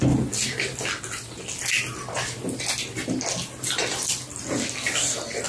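Close, wet mouth sounds of people eating rice and chicken curry by hand: irregular chewing and lip smacking, with fingers squishing rice against steel plates. One sharper smack or click stands out about two seconds in.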